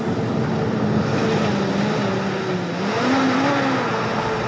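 Engine of an old converted school bus running as it drives on a dirt road, with a steady engine note over road noise. The note dips about two and a half seconds in, then rises and falls again.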